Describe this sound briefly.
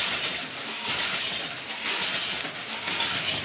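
Automatic snack packaging machine (a multihead weigher feeding a flow wrapper) running: a steady mechanical clatter that swells and eases in a regular cycle.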